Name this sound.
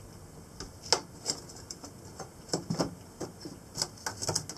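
bug screen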